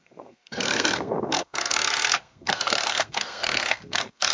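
Cordless drill driving self-tapping screws through the metal flange of a pipe-boot flashing into corrugated steel roofing. It runs in several short bursts, the first starting under a second in, with brief pauses between.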